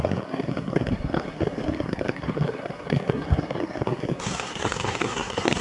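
Rain falling on a nylon poncho shelter overhead, heard from underneath it: a dense, irregular patter of drop impacts on the fabric, turning brighter and hissier about three-quarters of the way through.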